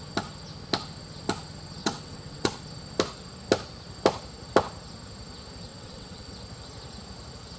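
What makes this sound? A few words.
hammering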